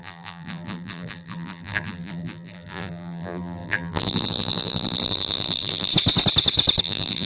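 Crested jay (cililin) calling: a series of dry clicks, about four or five a second. About halfway through it breaks into a loud, rapid rattle of about a dozen clicks a second.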